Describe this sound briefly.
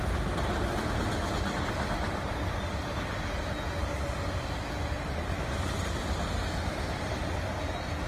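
Cars of a CN mixed freight train (hoppers, gondolas and autoracks) rolling past.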